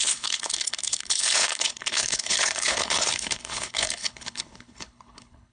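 A foil trading-card pack wrapper being torn open and crinkled by hand, a dense crackling that dies away near the end.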